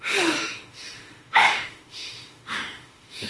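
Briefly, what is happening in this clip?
A woman breathing hard and fast from the exertion of dumbbell shoulder presses with squat jumps.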